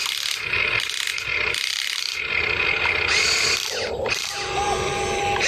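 Huina RC excavator's electric gear motors whining and grinding in several short bursts, starting and stopping, as the arm digs into sand, lifts the bucket and swings the upper body round.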